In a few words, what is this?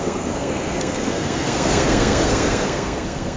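ocean waves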